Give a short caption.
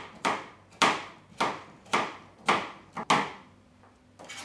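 Kitchen knife chopping cucumber on a plastic cutting board.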